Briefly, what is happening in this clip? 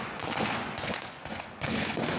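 Consumer aerial fireworks going off: many sharp bangs and pops at irregular intervals as shells burst overhead.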